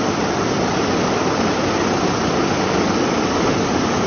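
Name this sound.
ambient noise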